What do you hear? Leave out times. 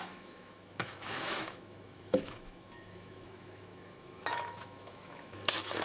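Kitchen-counter handling sounds.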